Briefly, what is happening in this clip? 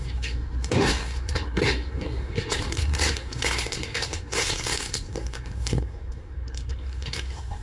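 Scattered clicks, knocks and rattles of a hard plastic toy dinosaur being handled.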